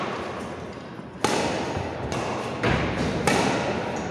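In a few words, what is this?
badminton racket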